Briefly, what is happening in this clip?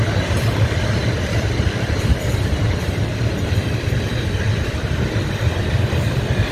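Loaded double-deck car-transporter wagons of a long freight train rolling past: a steady rumble of steel wheels on the rails.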